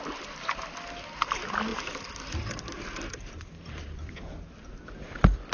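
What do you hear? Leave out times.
Baitcasting reel being cranked to retrieve a lure.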